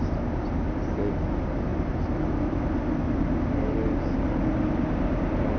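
Approaching train heard through the woods as a steady low rumble, with a faint held drone in the middle.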